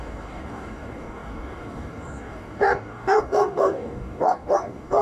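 A dog barking seven times in two quick runs, the first beginning about two and a half seconds in.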